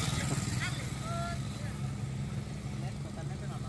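Small four-stroke engine of an underbone motorbike running steadily close by, a low even hum, with a few brief voices about a second in.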